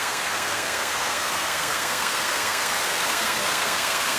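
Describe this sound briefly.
Shallow mountain creek rushing over rocks close by: a steady, even rush of water.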